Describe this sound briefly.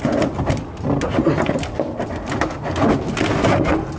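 Thin embossed metal heat shield being worked out from between the exhaust and the floor pan of a BMW E46: irregular knocks, clanks and scrapes of sheet metal against the exhaust and underbody.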